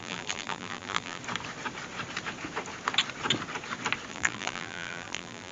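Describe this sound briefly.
Fillet knife sawing and cutting along the side of a catfish, giving faint, irregular little clicks and scrapes of the blade through skin and flesh.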